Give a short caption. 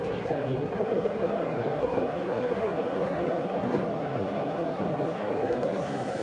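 Bombardier T1 subway car running at speed through a tunnel, heard from inside the car.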